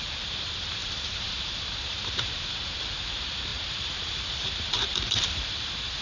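Steady wind-like hiss on an outdoor nest microphone. A few sharp clicks and snaps of dry nest sticks come as two bald eagles shift and step on the stick nest: one faint click early, then a quick cluster about five seconds in, the last the loudest.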